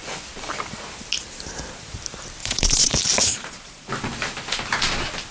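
Handling and movement noise as a person gets up and moves about: a sharp knock a little under three seconds in, then a brief crunchy rustle, with faint scuffs and clicks before and after.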